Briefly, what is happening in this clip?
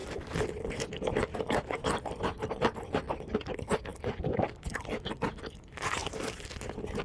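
Crunching bites into a sauce-glazed fried chicken drumstick and chewing it, close to the microphone: a dense run of crisp cracks and crackles throughout.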